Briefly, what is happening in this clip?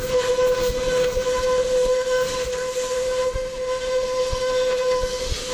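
Brakes of a downhill all-terrain wheelchair squealing with a steady, high whistle while held on during a descent.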